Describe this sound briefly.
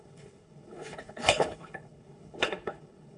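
Clinks and knocks of a knife and asparagus spears against a ceramic plate as the spears are handled.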